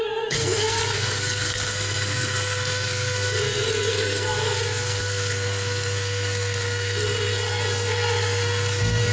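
Electric coffee grinder running steadily as it grinds coffee beans, with a steady motor whine; it starts about half a second in and cuts off just before the end.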